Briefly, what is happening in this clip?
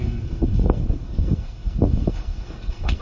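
Indistinct voices of people close by.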